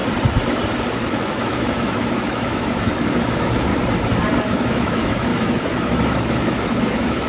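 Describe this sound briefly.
A steady mechanical hum with background noise, holding an even level throughout.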